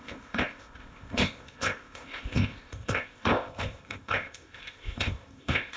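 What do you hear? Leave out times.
Arcan 3.5-ton hydraulic floor jack being pumped to lift the car.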